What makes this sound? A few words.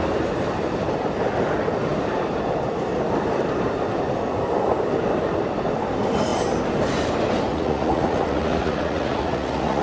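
train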